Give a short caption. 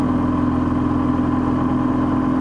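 Vehicle engine running steadily at a nearly constant pitch.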